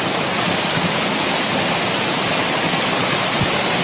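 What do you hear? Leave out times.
Waterfall pouring steadily: a constant, even rush of falling and splashing water that does not change.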